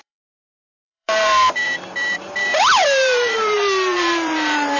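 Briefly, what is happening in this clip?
Police patrol car siren heard from inside the pursuing car.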